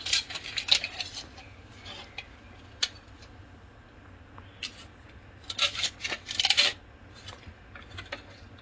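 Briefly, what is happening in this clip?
Thin aluminium foil sheet crinkling as it is handled, in two spells of sharp crackles with a few single clicks between, over a faint low hum.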